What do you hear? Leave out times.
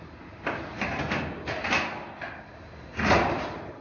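Steel Ford F-150 bedside panel clunking and knocking against the truck's bed structure as it is lifted and set in place.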